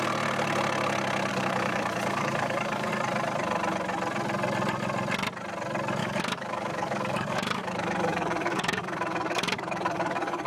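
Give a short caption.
1961 Massey Ferguson 35's three-cylinder diesel engine running as the tractor drives along, heard from the seat.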